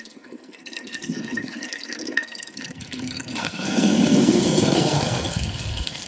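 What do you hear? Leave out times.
Water trickling and splashing, with a few small knocks along the way.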